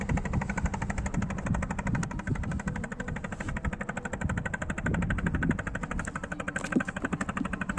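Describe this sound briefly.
A small engine running steadily with a fast, even chugging beat that never stops or changes.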